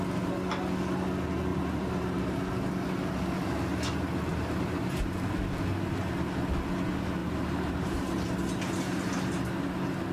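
Steady mechanical hum with an even hiss over it, and a few faint light clicks.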